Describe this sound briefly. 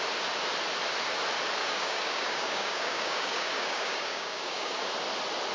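Ocean surf breaking, a steady rushing wash of waves.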